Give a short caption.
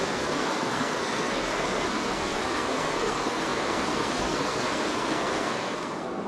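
Mountain stream water rushing over rocks in a steady hiss.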